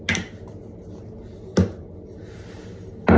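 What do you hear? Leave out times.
Plastic cosmetic bottles and tubes being picked up and set down on a bathroom countertop.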